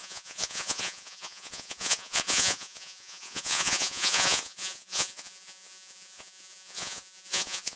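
Sped-up, fast-forwarded recording audio: dense irregular crackling and clicking, loudest about a third of the way in and again near the middle, with a steady high hiss in the second half.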